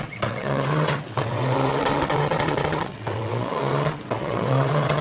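Big diesel semi truck revving hard while spinning its rear tyres in a burnout. The engine climbs in pitch in repeated surges with short breaks between them, over a loud hiss of spinning tyres.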